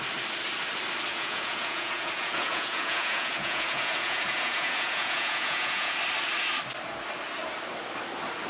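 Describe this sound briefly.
High-velocity dog grooming dryer blowing air through its hose and nozzle into a thick coat: a steady rushing hiss.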